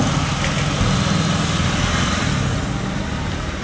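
A steady low mechanical hum, an engine or motor running in the background, even throughout with no distinct events.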